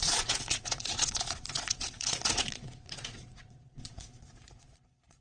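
Foil booster pack wrapper being torn open and crinkled by hand: dense crackling for about three seconds that fades away, then near silence near the end.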